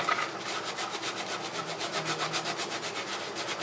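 A wet, soapy foundation makeup brush being scrubbed quickly back and forth across the ridged palm of a rubber kitchen glove, a fairly faint, steady rubbing of about seven strokes a second.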